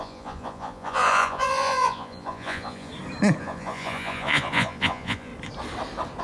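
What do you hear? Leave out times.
Chickens squawking.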